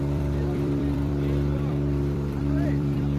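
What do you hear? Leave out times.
Tractor diesel engine running hard and steady at high revs, as in a tractor tug-of-war pull.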